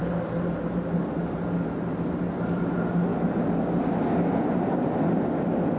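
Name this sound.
subway train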